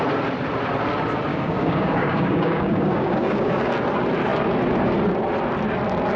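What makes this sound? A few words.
jet aircraft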